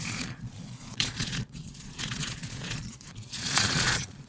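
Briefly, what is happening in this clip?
Hands squeezing and crumbling handfuls of dry soap shavings: irregular, crisp crunching and rustling as the flakes are crushed between the fingers.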